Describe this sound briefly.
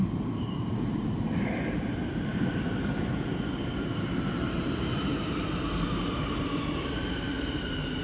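Madrid Metro Serie 8000 train pulling into an underground station and slowing. Its electric drive whines in several tones that fall steadily in pitch as it brakes, over a steady rumble of wheels on the rails.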